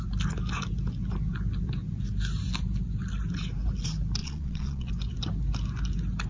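Red panda chewing and crunching food, a run of irregular crisp crunches and bites, over a steady low rumble.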